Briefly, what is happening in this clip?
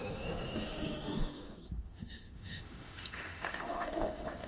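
Stovetop whistling kettle whistling at the boil, its pitch rising.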